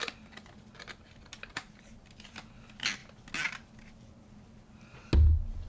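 Small clicks and handling noises of plastic craft bottles and cups on a wooden tabletop, with two short scuffs about three seconds in and one heavy thump a little past five seconds in.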